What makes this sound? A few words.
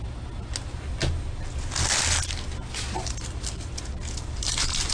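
card pack wrapper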